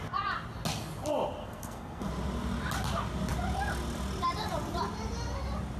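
Two sharp smacks, about two seconds apart, of a child's toy bat and ball, amid short bursts of children's voices. A low steady rumble comes in about halfway.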